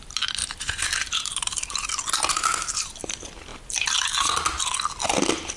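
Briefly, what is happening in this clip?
Close-miked eating sounds.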